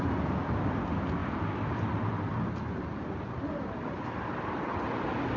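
Steady outdoor street hum of distant traffic, with a couple of faint knocks from the artwork being broken apart behind the gallery's glass front, about one and a half seconds in and again just after.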